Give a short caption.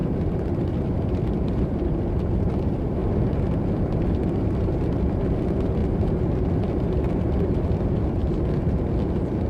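Steady, muffled low rumble of a classroom ambience track, with a faint hum and a few faint scattered clicks.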